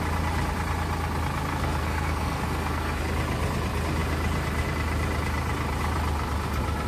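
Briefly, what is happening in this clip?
Sonalika DI 47 RX tractor's diesel engine running steadily at low road speed, heard from the driver's seat.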